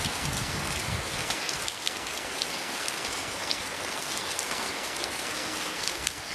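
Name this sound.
rain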